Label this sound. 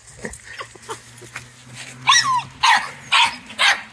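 puppy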